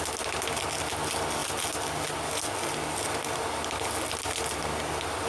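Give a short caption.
Irregular small crackles and clicks from a glass of foamy iced drink with ice cubes as chocolate malt powder is poured in from a sachet, over a steady low hum.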